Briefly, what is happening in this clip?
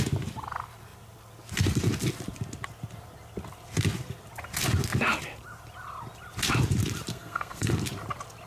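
Wild turkey toms gobbling.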